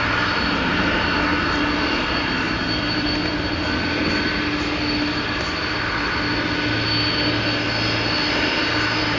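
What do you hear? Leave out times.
Boeing 747-400 freighter's four turbofan engines running at low taxi power: a steady jet whine over a rumbling drone.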